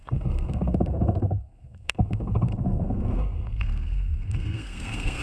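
Stand-up jet ski being crashed, heard from a camera on the craft: a rough, loud low rumble of engine and churning water, with splashes and knocks. The sound drops away at the very start and again for a moment about one and a half seconds in.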